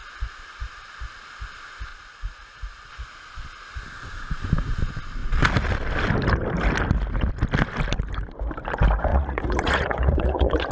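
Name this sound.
water splash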